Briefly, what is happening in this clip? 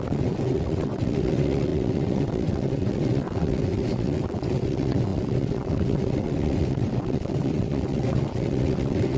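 Fishing boat's engine running steadily, with a dense, continuous clatter of plastic eel tube traps knocking together as the crew handle the strings of traps on deck.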